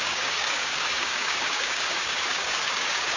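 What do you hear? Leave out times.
Shallow stream rushing over rocks.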